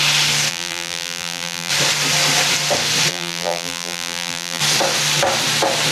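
Chopped tomato, onion and green chili sizzling in melted butter in a non-stick pan, while a wooden spatula stirs and scrapes through them, with short scrapes coming more often in the second half.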